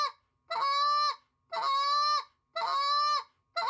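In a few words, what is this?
goose call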